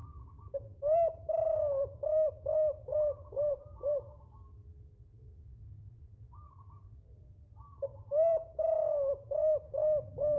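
Spotted dove cooing in two phrases, the second starting about seven and a half seconds in. Each phrase opens with a few soft, higher notes and then runs into a quick series of about seven loud, rounded coos.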